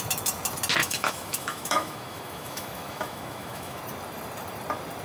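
Stainless steel pot set down on a wooden trivet, its metal handle clinking: a cluster of sharp clanks about half a second in and one more clink a second later, then a few faint taps.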